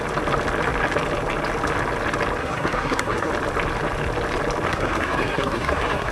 Sound effects > Objects / House appliances
Just beans boiling in the stove in a pot. Recorded with Zoom H2.